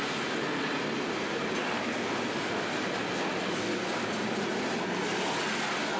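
Freight train cars rolling past close by: a steady, loud clatter and rumble of steel wheels on the rails.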